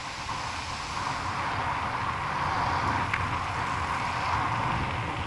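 Riding noise from a mountain bike on asphalt: wind on the bike-mounted camera's microphone and the steady rolling hum of the tyres, getting a little louder after about two seconds.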